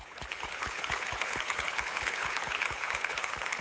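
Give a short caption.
Audience applauding, starting a moment in and rising quickly to a steady level, with individual close-by claps standing out.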